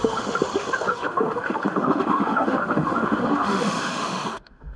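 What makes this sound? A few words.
scuba bubbles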